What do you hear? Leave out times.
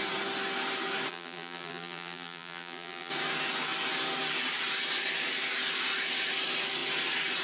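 Vacuum cleaner running steadily with a constant high whine as its hose nozzle is drawn over a dog's coat.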